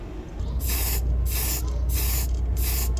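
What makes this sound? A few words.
spray paint can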